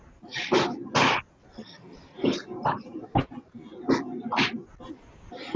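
Short, forceful exhalations, one or two a second, from a person breathing hard under exertion. A single sharp knock sounds about three and a half seconds in.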